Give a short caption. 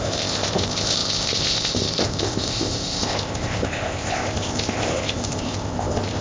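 Water spray from a hose spray gun hitting a car's body panels and windows, with splashing and dripping.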